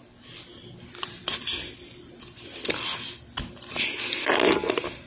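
Sharp metal clicks, a few spread out and then a louder cluster of clicking and scraping about four and a half seconds in, as a lug nut is threaded by hand onto a wheel stud of a three-wheeler's steel wheel.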